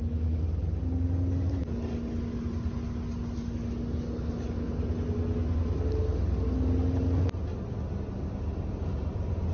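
Bus engine and drivetrain running: a loud low rumble with a steady whine over it that steps up and down in pitch several times, and a single click about seven seconds in.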